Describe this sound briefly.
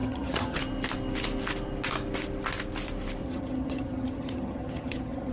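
A deck of tarot cards being shuffled by hand.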